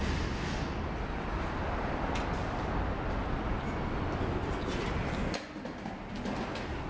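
A train rumbling across the elevated railway bridge overhead, heard from beneath the overpass. The rumble dips about five and a half seconds in.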